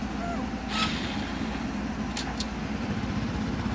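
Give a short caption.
Small motorcycle engine idling steadily, with a few short voice sounds over it.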